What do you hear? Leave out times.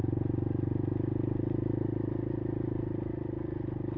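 Honda TRX90 ATV's small single-cylinder four-stroke engine running steadily under way on a dirt trail.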